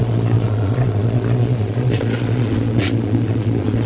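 Low steady hum from a Samsung DA-E750 vacuum-tube audio dock idling with no input signal while its tubes warm up; the static-and-popping fault has not set in yet. A faint tick about three seconds in.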